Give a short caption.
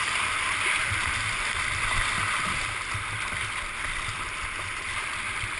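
Whitewater rapids rushing steadily around a kayak.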